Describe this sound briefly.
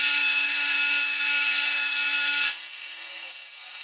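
CNC plasma table cutting sheet steel.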